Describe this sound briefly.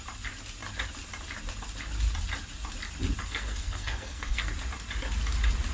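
Wooden treadle spinning wheel turning, its wheel and treadle making light ticking and clicking.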